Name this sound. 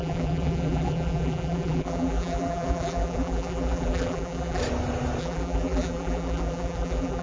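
machine hum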